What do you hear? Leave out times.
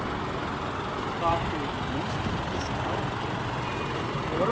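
Steady low rumble of motor-vehicle noise in an open parking lot.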